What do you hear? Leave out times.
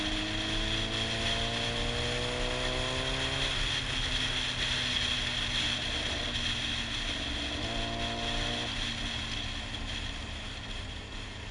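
Inline-four sport bike engine ridden at speed, its note climbing under throttle several times and dropping back in between, over steady wind rush on a helmet-mounted camera.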